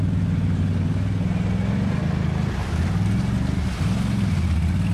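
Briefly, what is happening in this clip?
ATV engine revved up and down again and again as the quad ploughs through a muddy, flooded stream, with water splashing around it.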